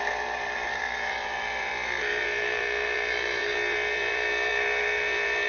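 ChefWave CW-NCM01B capsule espresso machine's 20-bar vibratory pump buzzing steadily as it pushes hot water through on a rinse without a capsule, heard sped up fourfold. The buzz grows stronger about one and a half seconds in.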